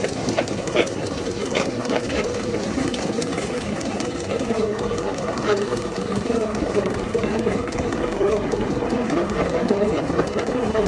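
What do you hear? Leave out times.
A meat grinder running steadily as it grinds frozen ice cream bars through its cutting plate, a dense mechanical whirr with a fast fine rhythm.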